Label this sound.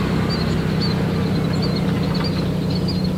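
birds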